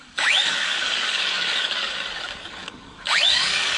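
RC stunt truck's brushless motor revved with the truck held off the ground and its wheels spinning freely: a rising whine that holds for about two and a half seconds, cuts off, then rises again near the end. It is a drivetrain check after a crash, which shows only three wheels driving.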